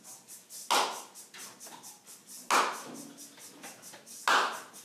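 Three sharp hand claps at a slow, even beat, about one every two seconds, each followed by a short ring of room echo.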